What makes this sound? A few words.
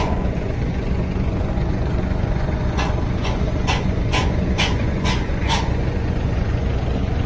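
vehicle engine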